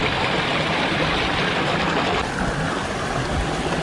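A stream of running water, a steady rushing that turns a little quieter about two and a half seconds in.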